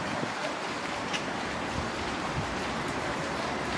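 Steady outdoor background noise, an even hiss without a distinct source, with a faint click about a second in.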